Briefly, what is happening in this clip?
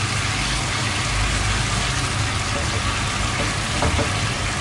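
Pork belly cubes sizzling in oil and sauce in a wok, with a few sharp clicks and scrapes from a spatula stirring them.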